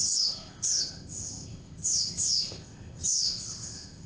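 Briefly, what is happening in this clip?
Female pleci (white-eye) calling busily.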